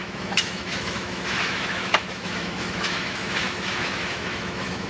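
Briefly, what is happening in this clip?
Steady hum of factory machinery, with sharp clacks of wooden stick handles knocking together several times and some scraping rustle as a bundle of sticks is tied by hand.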